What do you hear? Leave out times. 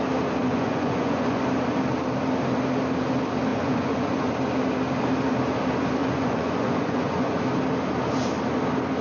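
Steady mechanical hum of a train standing on the track, even throughout.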